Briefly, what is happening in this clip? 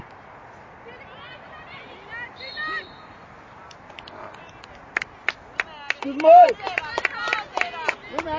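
Distant shouts and calls of players on an outdoor football pitch.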